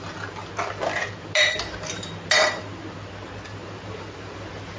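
A ladle clinking and scraping against a metal cooking pot while thin curry is stirred, with two loud ringing clinks about a second apart near the middle and a few lighter knocks before them. A low steady hum runs underneath.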